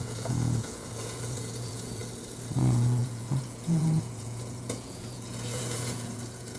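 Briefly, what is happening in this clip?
Chicken roulade browning in oil in a lidded stainless pan, on an induction burner just turned down: a quiet, steady sizzle over a steady low hum.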